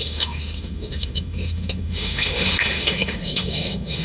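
Close-up chewing of a mouthful of jambalaya with sausage: soft, wet mouth sounds broken by a few sharp clicks.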